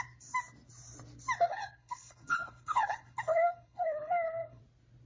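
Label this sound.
dog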